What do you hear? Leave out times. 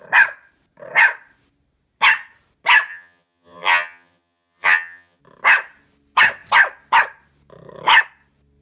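Puppy barking repeatedly in short, sharp yaps at a fox outside the window.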